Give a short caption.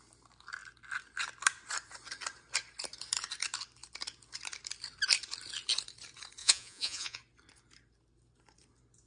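The narrow point of an oyster knife grinds and crunches into an oyster's shell and is twisted to pry it open.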